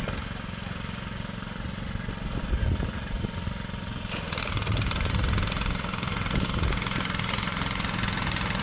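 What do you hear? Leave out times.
Small engine of a walk-behind rice transplanter running steadily while it plants seedlings in a flooded paddy.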